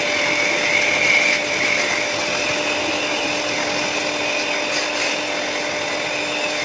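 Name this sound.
pressure washer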